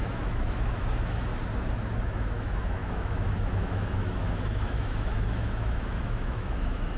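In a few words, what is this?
traffic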